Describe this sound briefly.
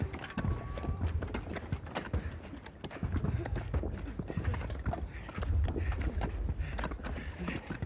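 Horse hooves clopping irregularly on hard ground.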